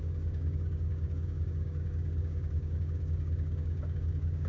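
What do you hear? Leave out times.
1968 Cadillac DeVille's V8 idling through a dual glass-pack exhaust, heard from inside the cabin.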